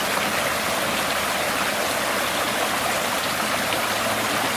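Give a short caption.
Shallow rocky stream flowing over and between stones, a steady rush of water.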